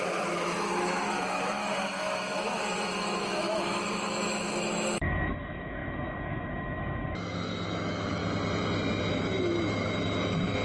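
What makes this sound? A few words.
hexacopter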